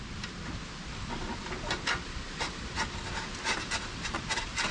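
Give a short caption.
Titanium slip-on exhaust silencer being worked by hand onto a motorcycle's exhaust link pipe.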